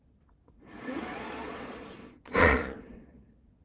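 A person breathing out: a long, steady exhalation, then a short, louder puff of breath about two and a half seconds in.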